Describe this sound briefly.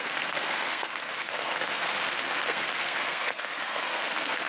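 Rainwater falling on forest leaves: a steady hiss of drops with a few louder single drops landing close by.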